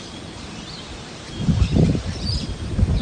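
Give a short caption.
Birds chirping and calling in the trees.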